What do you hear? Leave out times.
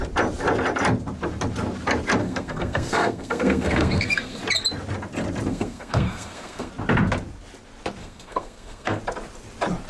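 A padlock being unlocked with a key and an old wooden door rattled and pulled open: metal clinks and rattles of the lock, with wooden knocks and creaks of the door, in many short irregular sounds.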